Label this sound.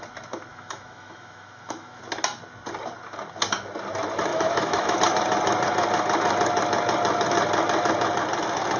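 sewing machine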